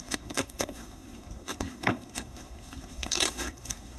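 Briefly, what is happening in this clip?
Hands pressing and kneading slime mixed with foam beads, giving irregular crackling and popping that come and go.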